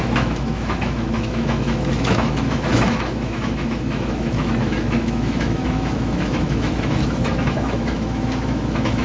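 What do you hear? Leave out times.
Excavator's diesel engine running steadily, heard from inside the operator's cab, with a few sharp clicks or knocks.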